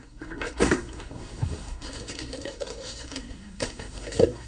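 Light rustling and clicks of plastic toss rings and a plastic cone being handled, with a louder knock about four and a half seconds in as the cone is set down on the carpet.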